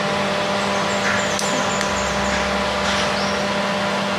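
Autogate motors running with a steady hum as both gates swing open after the remote's button is pressed, with a couple of faint clicks midway.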